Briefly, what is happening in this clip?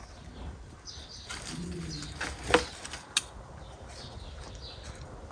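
Bundles of dry twigs rustling and crackling as they are gathered and handled, with a few sharp snaps of twigs breaking.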